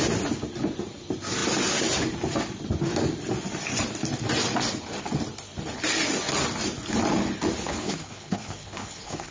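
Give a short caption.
Cardboard toy box with plastic packaging being handled and opened by hand.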